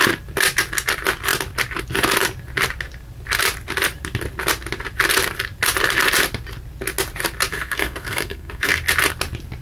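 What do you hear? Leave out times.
A LEGO-brick 3x3 puzzle cube being turned fast during a speedsolve: rapid, irregular clacking and rattling of its plastic layers.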